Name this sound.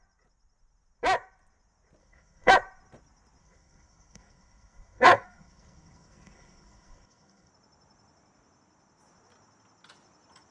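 dog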